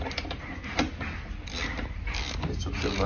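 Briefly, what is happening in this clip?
Socket ratchet wrench turning the output shaft of a freshly rebuilt ATV rear gearbox in gear.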